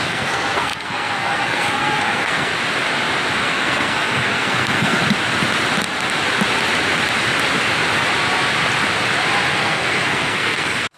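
Steady rush of heavily flowing water from a waterfall stream in monsoon spate. It drops out abruptly near the end, then comes back.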